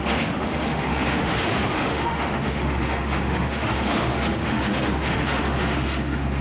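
Sany excavator's diesel engine running steadily as the machine swings its upper structure, with irregular clicks and mechanical clatter over the engine hum.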